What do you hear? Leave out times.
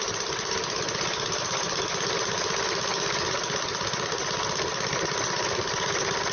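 Small tour boat's engine running steadily while the boat is under way.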